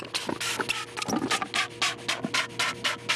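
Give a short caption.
A latex balloon being blown up by mouth, its stretched rubber rubbing and scraping in a quick, uneven series of short scratchy sounds as it swells.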